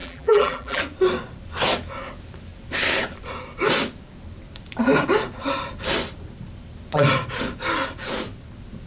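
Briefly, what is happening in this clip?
A man crying.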